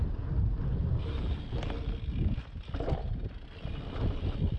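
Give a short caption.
Wind buffeting the microphone over BMX tyres rolling and scraping on hard ground, with several sharp knocks from the bike landing or hitting the riding surface.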